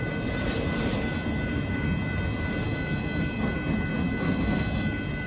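Union Pacific intermodal freight train rolling past: a steady, loud rumble of its container and trailer cars' wheels on the rails, with steady high tones over it.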